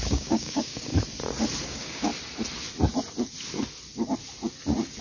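A sow grunting in short, quick, low grunts as she roots through straw with her snout, building a bed before lying down to nurse her piglets, with the straw rustling under her snout.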